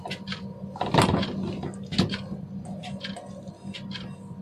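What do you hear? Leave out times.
Marinated beef and its sauce sliding and splattering wetly out of a stainless steel mixing bowl into a plastic container.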